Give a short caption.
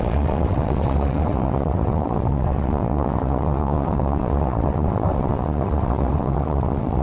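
Gulfstream business jet's twin turbofan engines at takeoff power, a steady rumbling jet noise as the jet climbs away after lift-off.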